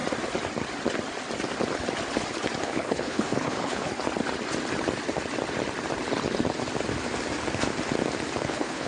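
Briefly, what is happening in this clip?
Heavy rain falling steadily, countless drops striking the ground and nearby surfaces in a dense, even hiss.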